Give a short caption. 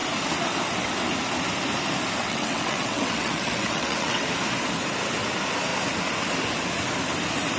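Whitewater rushing and splashing over a rocky stream cascade: a steady, unbroken rush of falling water.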